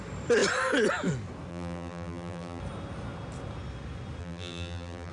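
Steady background hum of road traffic, with a brief spoken phrase about half a second in.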